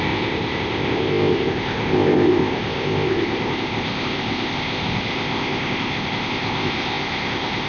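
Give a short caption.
Steady outdoor hiss of wind and flowing river water.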